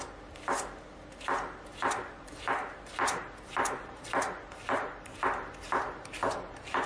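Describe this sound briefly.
Knife chopping on a cutting board. A few scattered cuts come first.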